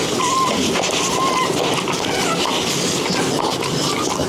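Newborn Rottweiler puppy squeaking a few times, short and high, in the first half, over the steady scratchy rustle of a towel and tissue rubbed briskly over it to revive it after it was born short of breath.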